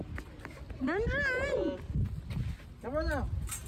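Two drawn-out, high-pitched wordless calls from a child's voice: the first about a second in, long and wavering up and down, the second a shorter rise-and-fall near three seconds.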